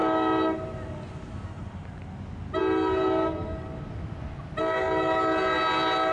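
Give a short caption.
Horn of an NJ Transit ALP-45DP locomotive sounding a steady multi-note chord in three blasts, long, short, long, as the train approaches a grade crossing. A low rumble lies underneath the blasts.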